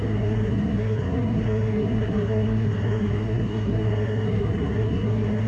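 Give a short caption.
Steady room hum with a few held low tones over an even hiss, unchanging throughout.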